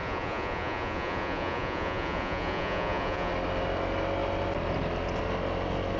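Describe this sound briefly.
Motorcycle engine running as the bike rides along, over a steady rushing noise.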